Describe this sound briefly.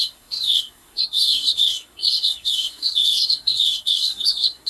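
Caged canaries and finches chirping and singing together, a dense, unbroken run of quick high notes.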